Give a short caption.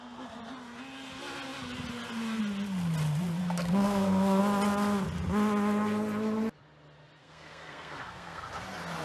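Two rally cars at stage pace, one after the other.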